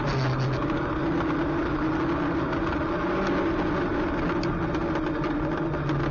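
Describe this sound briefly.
Junior banger race car's engine running hard, its revs rising and falling with the throttle, with frequent knocks and rattles over it.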